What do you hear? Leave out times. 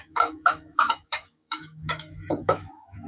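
Metal spoon knocking against the rim of a small ceramic bowl to tip chopped onion out.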